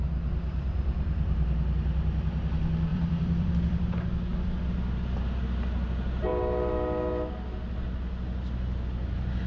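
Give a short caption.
Passenger diesel locomotive running steadily as it hauls a bilevel train past.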